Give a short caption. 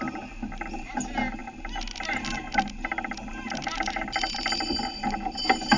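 Horse-drawn carriage rolling along, with continuous rattling and clicking from the carriage and the horse's hooves, and voices in the background.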